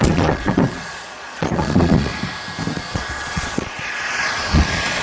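Electric heat gun blowing with a steady hiss and a faint whine, broken in the first half by a few seconds of irregular knocks and clatter from handling. The hiss comes back up fuller near the end.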